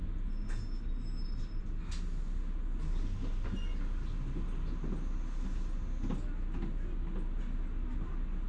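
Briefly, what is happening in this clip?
London double-decker bus running, heard from inside the passenger cabin: a steady low engine and road rumble with scattered rattles and clicks.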